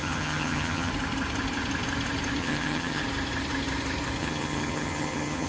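A car engine running at a steady idle, an even low hum with no revving, while the tow strap is drawn tight.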